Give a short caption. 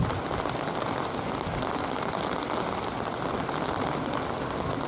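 Steady rain falling on surfaces close to the microphone, a dense, even hiss with many sharp ticks of single drops.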